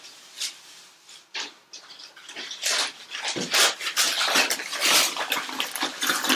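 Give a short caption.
Terracotta flower pots clattering and clinking together as they are picked up and handled. A few separate knocks come first.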